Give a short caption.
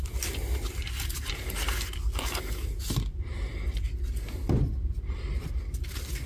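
Small handling sounds of soldering work on a battery pack: scattered scrapes, crackles and light clicks.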